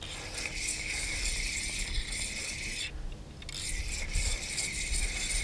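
Spinning reel being cranked to bring in a hooked fish, its gears and ratchet clicking in a steady run that stops briefly right at the start and again about three seconds in.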